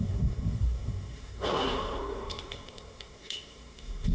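A person's breathy exhale or sigh about one and a half seconds in, followed by a few faint clicks and a low thump near the end.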